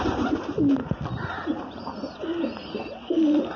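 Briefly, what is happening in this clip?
Domestic pigeons cooing, several low calls one after another from the flock.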